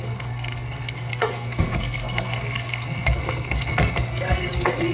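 Oil frying in a pot as chopped vegetables are scraped off a wooden cutting board into it with a chef's knife, with a few sharp knocks of the knife against the board over a steady low hum.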